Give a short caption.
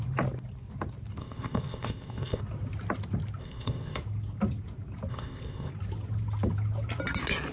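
A knife cutting a block of feta on a wooden board.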